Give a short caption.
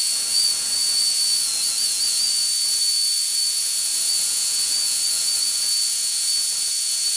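Angle grinder grinding a steel part clamped in a vise: a high whine over the hiss of the disc on metal. It runs in separate passes.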